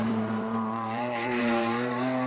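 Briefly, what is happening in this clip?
Several touring race cars' engines at full throttle climbing a hill, one after another. The engine note rises and drops sharply again and again as the cars shift up through the gears.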